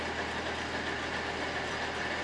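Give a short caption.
Harben sewer jetter truck running steadily.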